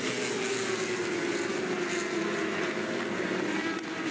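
Several racing superbikes' engines at high revs as the bikes race past, their overlapping notes slowly falling in pitch. A short dip in the sound comes about four seconds in.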